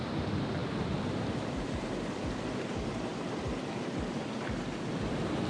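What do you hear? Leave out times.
Water rushing and churning into a canal lock chamber through the closed gate as the lock fills, a steady noise of white water.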